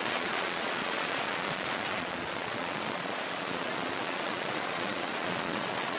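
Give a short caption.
Heavy surf from a typhoon swell breaking and washing in: a loud, continuous rush of water, with wind on the microphone.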